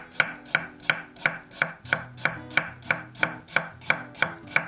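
Kitchen knife thinly slicing fresh ginger root on a wooden cutting board: a steady rhythm of about three even chops a second, each stroke knocking the blade on the board.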